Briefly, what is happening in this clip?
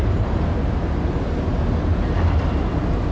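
Steady low drone of the passing multipurpose crane vessel CP-5001's engines and propellers, with the hiss of its churning wake.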